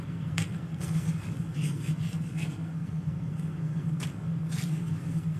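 Paper banknotes handled and rustling in the hands, with a few sharp crinkles about half a second in and twice around four and a half seconds in, over a steady low hum.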